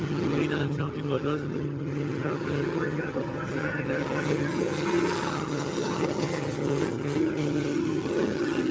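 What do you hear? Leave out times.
Dirt-track race car engines running around the oval, their pitch rising and falling as the cars accelerate and lift through the turns.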